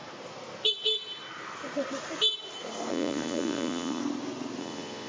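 Short, flat-pitched vehicle horn toots, a quick double toot about half a second in and a single toot about two seconds in, followed by a steady low hum of a passing vehicle.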